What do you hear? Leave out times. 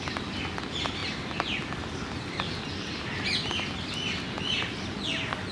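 Birds calling.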